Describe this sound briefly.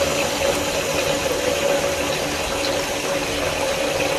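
Toilet cistern refilling through a newly fitted ball valve, water running in steadily as the float rises.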